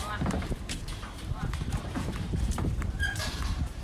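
Footsteps walking on a concrete path, an even step every half second or so, over a low rumble of wind on the microphone, with faint voices in the background.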